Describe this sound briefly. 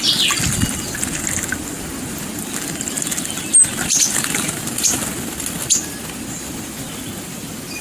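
Great tits bathing in a shallow pond, splashing and fluttering their wings in short bursts.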